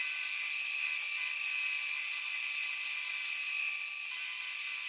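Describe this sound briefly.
Milling machine spindle running with an end mill cutting into a metal block.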